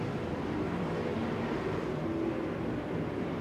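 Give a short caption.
A pack of dirt late model race cars with V8 engines running at racing speed around a dirt oval.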